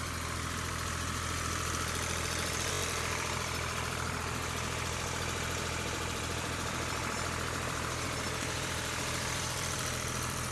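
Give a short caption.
Mobile seed cleaner running under load while cleaning hemp seed, with its screens, suction fans and auger all going. The sound is a loud, steady mechanical drone with a strong deep hum.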